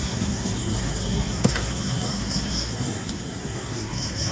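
Crickets chirping faintly in two short pulsed bursts, about two seconds in and again near the end, over a low steady hum.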